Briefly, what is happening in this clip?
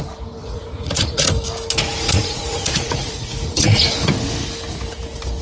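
A steady electric whine from a BMW E46 that will not start, with irregular clicks and knocks over it.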